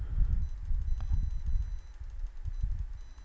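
Low, uneven background rumble with a faint single click about a second in.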